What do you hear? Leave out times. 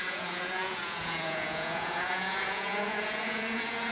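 Go-kart engine running hard on the track. Its pitch sags a little early on.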